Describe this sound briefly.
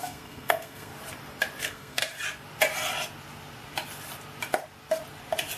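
A wooden spatula knocking and scraping against a frying pan as bubbling jaggery syrup is stirred.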